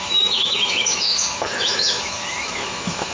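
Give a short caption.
Songbirds singing: repeated phrases of three or four quick, high, falling notes, with scattered shorter chirps between them.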